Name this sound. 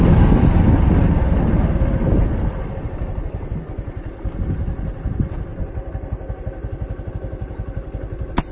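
motorcycle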